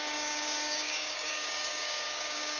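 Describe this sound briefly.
A few faint clicks.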